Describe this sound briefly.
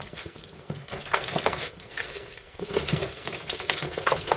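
Irregular scuffing and scraping of a caver's oversuit, helmet and gear bag against the rock while squeezing through a narrow cave passage.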